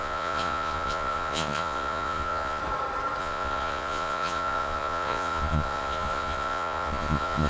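FarmDroid FD20 field robot hoeing between crop rows: a steady high electric whine from its drive over a low rumble of the hoe tools moving through stony soil. A few sharp clicks break in, the strongest about one and a half seconds in.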